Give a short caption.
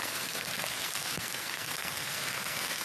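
Steady rain falling hard on the trees and leaf-covered forest floor, an even hiss with a few sharp clicks.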